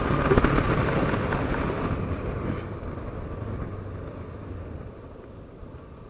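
Honda CB500F parallel-twin engine and wind rush as the motorcycle slows, the noise fading steadily; the wind hiss drops away about two seconds in and the engine note falls quiet near the end.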